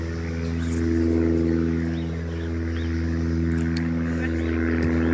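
A machine running nearby with a steady low hum, its pitch unchanging, under faint distant children's voices.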